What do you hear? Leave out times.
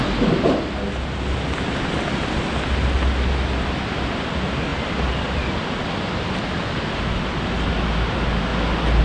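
Outdoor ambient noise with a low, steady rumble of the kind road traffic and wind make.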